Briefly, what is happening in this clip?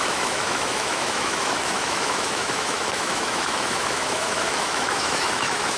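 Steady rain falling, an even unbroken hiss of drops.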